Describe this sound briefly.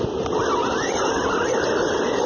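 Electric motor and drivetrain of a 1/12-scale two-wheel-drive RC truck whining, the pitch rising and falling with the throttle, over a steady hiss.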